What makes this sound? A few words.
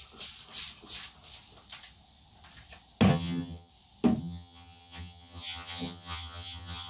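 scrubbing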